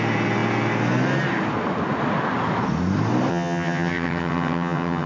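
Car engine running under way over road noise; its pitch holds, drops, then climbs again about two and a half seconds in as the car accelerates.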